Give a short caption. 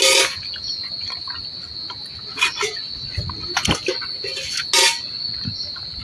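Insects keep up a steady high-pitched trill throughout. Over it come scattered light clicks and a few sharper knocks.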